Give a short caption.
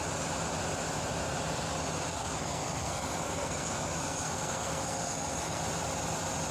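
Steady mechanical rumble with a constant low hum, unchanging throughout.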